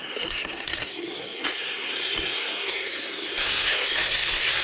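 Scattered crackles and clicks from peppers roasting over a gas burner flame. About three and a half seconds in, a clear plastic bag starts to crinkle and rustle loudly as it is handled.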